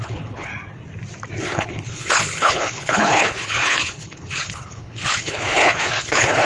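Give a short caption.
Clumps of red dirt being crushed and crumbled by hand in a bowl, with gritty crunching and granules pouring and pattering down in uneven bursts.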